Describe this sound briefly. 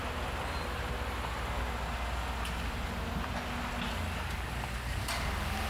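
Steady low rumble and hiss of railway station ambience.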